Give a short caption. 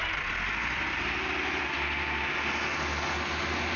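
Diesel farm tractor engines running hard under heavy load, pulling against each other on a chain in a tractor tug-of-war.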